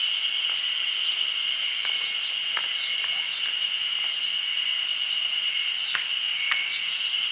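A steady high-pitched drone throughout, with a few sharp knocks, about three, of stones being set down to build a fire ring.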